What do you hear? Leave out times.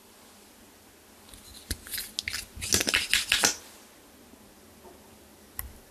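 Faceted beads shaken out of a makeup compact into a plastic tray of clear slime, with the clicking of makeup containers being handled. A few short bursts of clicks and rattles.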